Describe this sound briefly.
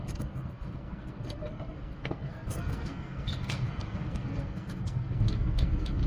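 Light metallic clicks and clinks as a small HSS slitting saw blade is worked by hand onto a freshly turned steel arbor shaft; the blade does not slide on easily, the shaft being a tight fit.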